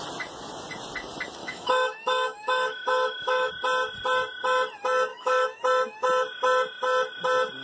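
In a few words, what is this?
car alarm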